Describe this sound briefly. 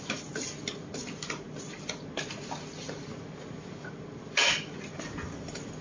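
Scattered light clicks and a few sharp knocks.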